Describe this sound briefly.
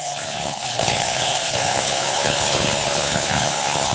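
Engine-driven saw cutting teak logs: its pitch sags as the cut bites and recovers, again and again.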